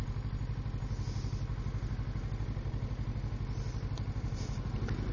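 Motorcycle engine running steadily under way, a low, even pulsing drone heard from the rider's seat.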